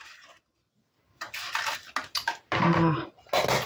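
Hands rummaging through craft storage boxes of paper labels and tickets: a lid lifted, loose paper pieces shuffled, with uneven rustling and light knocks. There is a silent gap about a second in.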